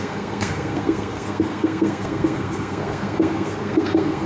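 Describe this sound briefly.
Whiteboard marker squeaking and tapping in short, irregular strokes as a word is written out on the board.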